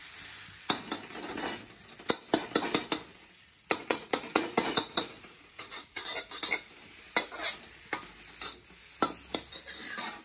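Metal spatula stir-frying egg noodles in a metal kadai (wok), with many quick scrapes and clinks of metal on metal, in irregular clusters over a steady sizzle.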